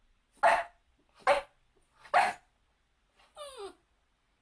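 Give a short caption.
Dog giving a few faint whimpers.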